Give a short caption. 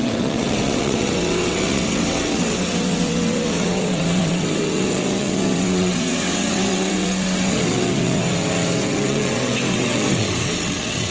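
Handheld electric sheet metal shear running and cutting through a steel sheet: a steady mechanical drone whose pitch shifts in steps as the cut goes on.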